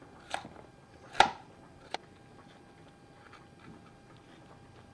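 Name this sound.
knife chopping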